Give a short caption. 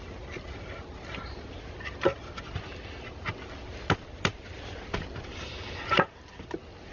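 Bark-covered wooden poles knocking against each other as they are handled and set onto a log table frame: a handful of sharp wooden knocks.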